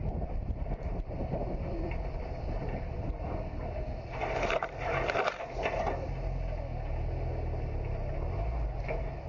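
Wind and road rumble on a car-roof-mounted action camera. About four seconds in, leafy tree branches brush and crash across the camera and roof for about two seconds.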